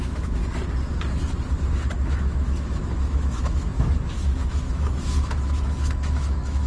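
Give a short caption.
Boat's outboard motor running steadily at constant speed.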